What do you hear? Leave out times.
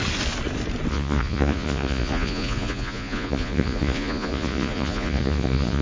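Mountain bike rolling over a dirt singletrack: steady tyre rumble with the bike's chain and frame rattling over small bumps.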